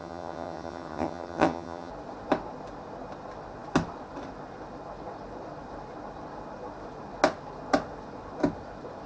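A blade being worked into the side of a cardboard box to cut small slits: about seven short, sharp clicks at uneven intervals over a low steady hum.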